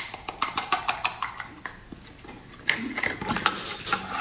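Close-miked mouth sounds of eating a small jelly: a quick run of wet lip smacks and squishy chewing clicks, with a brief hum about three seconds in.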